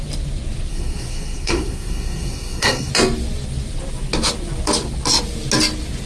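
Metal ladle stirring a mung bean sprout stir-fry in a metal wok, striking and scraping the wok with about eight sharp clanks from a couple of seconds in, over a low steady sizzle from the pan.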